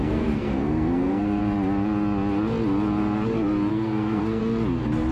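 Yamaha WR dirt bike engine running under throttle, its pitch rising and falling as the rider works the throttle. It dips briefly just after the start and again near the end.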